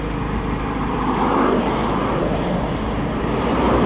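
Highway traffic passing close by: trucks and cars going past, the tyre and engine noise swelling about one and a half seconds in and again near the end.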